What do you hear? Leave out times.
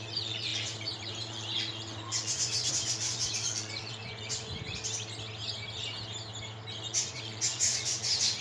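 A flock of young chicks peeping continuously, many short, falling high-pitched peeps overlapping, over a steady low hum.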